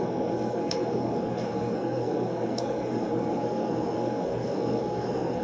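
Steady room hum with a faint constant tone running under it, and a couple of soft clicks: one about a second in and a fainter one near three seconds.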